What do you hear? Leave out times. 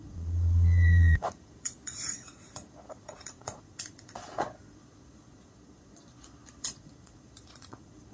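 Small stainless-steel parts being handled and fitted together by hand, with scattered light metallic clicks and a brief low hum.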